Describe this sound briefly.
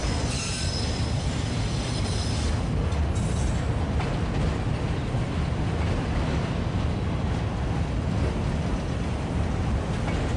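Loaded autorack freight cars rolling past, steel wheels rumbling steadily on the rails.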